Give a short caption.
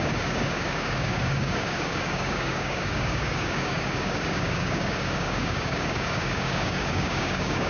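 Rushing river water, steady throughout.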